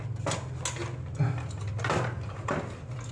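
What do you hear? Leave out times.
Irregular sharp clicks and light knocks of small hard plastic and metal parts being handled.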